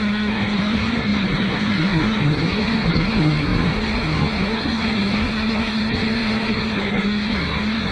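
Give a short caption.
Kyosho Quatrox Eye mini quadcopter's electric motors and propellers buzzing steadily in flight, heard close up from the drone itself. The pitch wavers slightly a few times as the drone adjusts its motors.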